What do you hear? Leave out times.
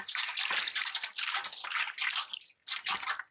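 Bare hands digging in wet mud and shallow muddy water: squelching, sloshing and dripping in irregular bursts with short quiet pauses between them.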